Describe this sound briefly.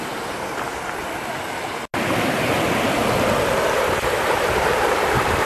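Shallow rocky stream rushing over stones and a small cascade, a steady noise of running water.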